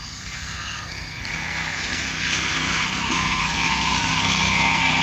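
A motor vehicle's engine growing steadily louder as it approaches.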